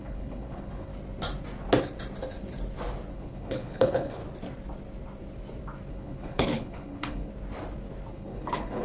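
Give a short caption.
Scattered light knocks and clinks of household objects being handled.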